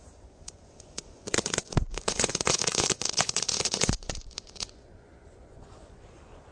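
Firework on the ground spraying a fountain of sparks: a loud crackling hiss with sharp pops starts about one and a half seconds in and stops suddenly about four and a half seconds in.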